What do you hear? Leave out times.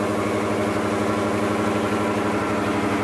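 Ford 5.0 V8 of a 2017 Mustang GT, fitted with a GT350 intake manifold and headers, idling steadily just after being started.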